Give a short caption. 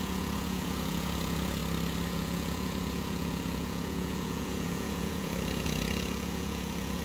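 Several walk-behind concrete power trowels running steadily, their engines making an even hum.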